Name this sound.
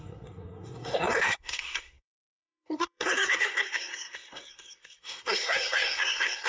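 laughter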